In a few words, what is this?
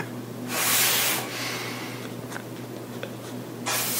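sucking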